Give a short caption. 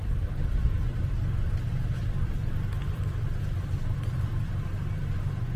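Steady low rumble of wind buffeting the microphone.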